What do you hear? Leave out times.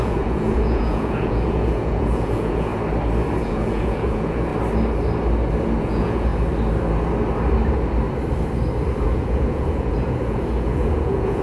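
Singapore MRT metro train running, heard from inside the carriage: a steady rumble of wheels on rail.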